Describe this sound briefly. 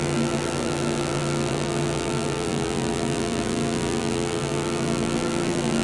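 Westinghouse iGen 4500 DF dual-fuel inverter generator running steadily on propane from a cylinder, a constant engine hum that holds one pitch throughout.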